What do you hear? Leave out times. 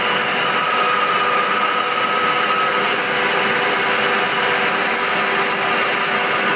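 Wickman 1-3/4" six-spindle automatic screw machine running after being switched on: a steady mechanical hum of its motor and turning spindles.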